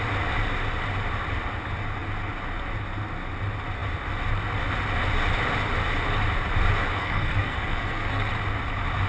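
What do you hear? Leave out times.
Airflow rushing and buffeting over a GoPro HD Hero mounted on a Parkzone Radian RC glider in flight. It is a steady rush with a heavy low rumble that swells and eases a few times as the model's speed changes.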